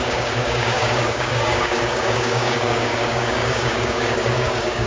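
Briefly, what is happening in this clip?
Agricultural spraying drone's rotors running with a steady buzz, a constant low hum under a rushing hiss, as it sprays.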